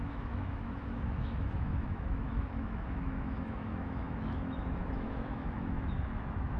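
Outdoor background noise: a steady low rumble with a faint hum through the middle, and a few faint, short high chirps.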